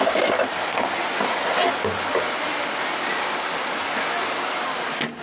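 Steady hiss from the recording with a few short knocks and rustles in the first two and a half seconds, then a sharp click a little after five seconds, after which the hiss drops.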